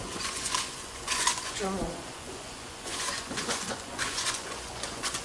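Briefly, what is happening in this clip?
Paper slips rustling and crackling in irregular short bursts as a hand stirs through them inside a ceramic pot, with faint low voices in the room.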